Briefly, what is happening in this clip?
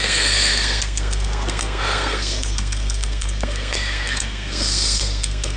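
Typing on a computer keyboard: faint, irregular key clicks over a low steady hum, with two brief soft hisses.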